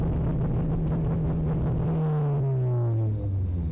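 Toyota Starlet's turbocharged four-cylinder engine held at a steady, choppy rev of about 4,000 rpm on the launch control rev limiter, then the revs fall away as the throttle is let off.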